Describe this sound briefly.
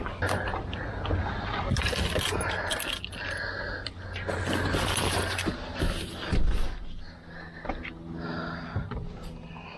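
Close handling noises: rustling and scraping of clothes and gear and footsteps on grass, with a person breathing.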